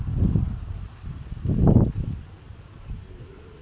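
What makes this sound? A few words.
footsteps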